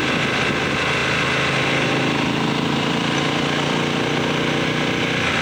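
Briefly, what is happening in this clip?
Triumph T120 motorcycle's parallel-twin engine running steadily.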